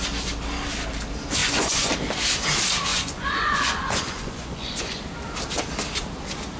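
Feet shuffling and scuffing on stone patio paving, with swishes of clothing and a short bat swung through the air, heard as a few short noisy bursts.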